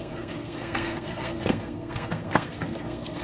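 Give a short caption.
Raw ground turkey mixed with chopped vegetables and egg being stirred by hand with a utensil in a plastic mixing bowl: a continuous wet, squishing churn, with a few sharper scrapes or clicks of the utensil against the bowl. A steady low hum runs underneath.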